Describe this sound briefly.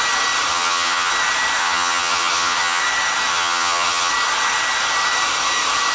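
Handheld hair dryer running steadily on the blow setting, a rush of air with a constant high whine over it, drying freshly applied chalk paste on a sign board.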